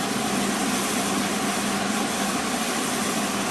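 Steady low hum with an even hiss, unchanging throughout, with no distinct clicks or knocks.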